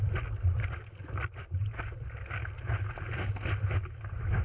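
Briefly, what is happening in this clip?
Water rushing and splashing past a longboard's nose-mounted camera as the board rides a wave, with heavy low wind buffeting on the microphone.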